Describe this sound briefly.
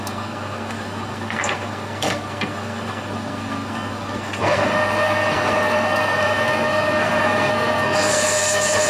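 Metal lathe running with a bar of 303 stainless steel in the chuck.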